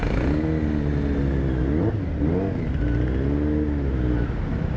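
Kawasaki Z900's inline-four engine, its aftermarket exhaust fitted with a dB killer, rolling at low speed with a steady low exhaust rumble. The revs rise and fall back twice.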